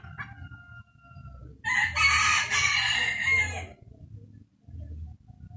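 A rooster crows once, a loud call lasting about two seconds.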